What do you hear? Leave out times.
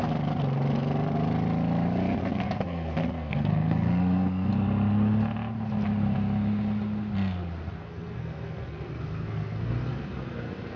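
Off-road 4x4 engines revving hard while a stuck SUV spins its wheels in deep mud and water, the engine pitch climbing and falling again and again.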